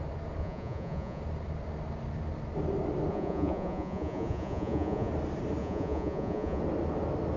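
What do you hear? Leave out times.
A steady low engine drone.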